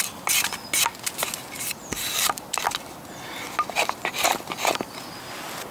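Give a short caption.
Batoning.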